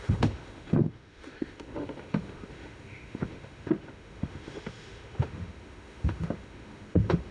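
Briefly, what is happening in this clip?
Footsteps, with knocks and rubbing on the hand-held phone as it is carried while walking.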